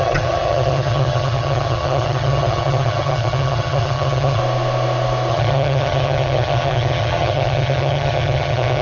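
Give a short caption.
Voxelab Aquila 3D printer running a print: a steady whir of its cooling fans, carrying a few steady hum tones whose mix shifts a few times.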